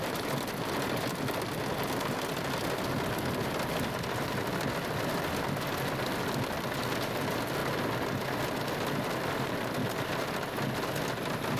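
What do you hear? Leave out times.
Heavy downpour of rain mixed with pea-sized hail, falling steadily as a dense, even hiss of drops.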